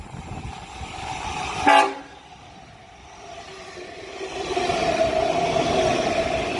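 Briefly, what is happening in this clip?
Tilt Train sounding its horn on approach.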